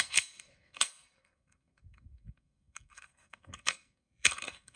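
Glock 19 Gen 3 pistol being field-stripped by hand: a handful of sharp clicks and clacks from the slide and the extended slide lock being worked, spread over a few seconds.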